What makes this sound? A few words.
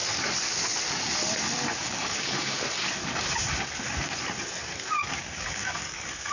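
field ambience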